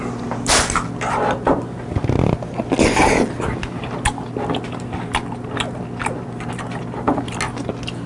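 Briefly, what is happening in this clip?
Close-up eating of soy-sauce-marinated raw blue crab: chewing and biting on the crab and its shells, with many sharp clicks and crunches.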